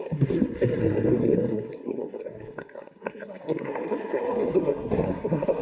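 Muffled gurgling and churning of creek water, heard through a GoPro camera held under the surface, with the high end dulled.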